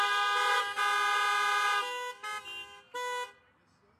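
Several car horns honking together as a cheer of praise, a long overlapping blast of steady tones that breaks off about two seconds in into a few short toots, the last stopping about three and a half seconds in.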